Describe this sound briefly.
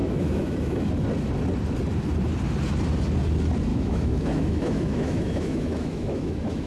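Freight train of covered hopper cars rolling past at close range: a steady heavy rumble of wheels on rail, with clicks as the wheels cross rail joints.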